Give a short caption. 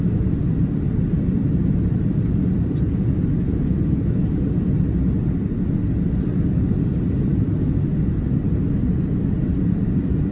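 Steady in-cabin noise of a Boeing 787-8 in flight during descent, heard from a seat over the wing: an even, low rumble of engines and airflow that does not change.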